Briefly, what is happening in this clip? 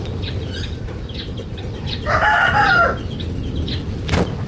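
Bird calls in the background.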